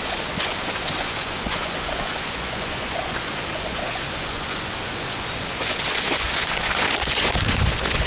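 Wind on the camera microphone: a light steady hiss at first, then gusts buffeting the microphone with a deep rumble in the last few seconds.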